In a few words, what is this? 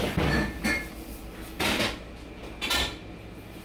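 refrigerator door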